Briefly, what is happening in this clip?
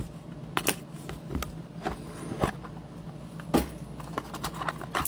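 Leaf Electrum baseball card box being handled and opened by hand: scattered taps, clicks and scrapes of cardboard as the box and its insert are opened and a card is lifted out.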